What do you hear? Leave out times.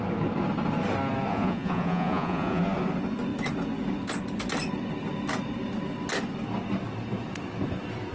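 Steady running rumble of a Bernina Express railway carriage, heard from inside.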